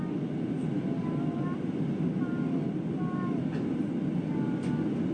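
Steady roar of engines and rushing air inside the cabin of an Airbus A319 climbing out after takeoff, with a few faint snatches of passenger talk above it.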